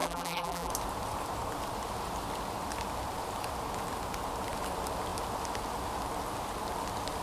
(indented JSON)
{
  "title": "Highland Water, Minstead, UK - Rain, stream, passing cyclists, child in the distance",
  "date": "2017-01-01 14:46:00",
  "description": "Tascam DR-40 in the rain",
  "latitude": "50.88",
  "longitude": "-1.65",
  "altitude": "63",
  "timezone": "Europe/Berlin"
}